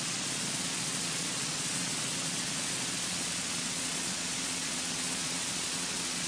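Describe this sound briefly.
Steady hiss of a light aircraft's intercom audio feed, with a faint, even engine drone beneath it.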